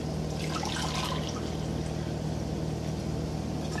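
Coffee poured from a glass carafe into a ceramic mug in a short splashing pour lasting about a second. Near the end there is a faint clink as the carafe is set back down on the stove.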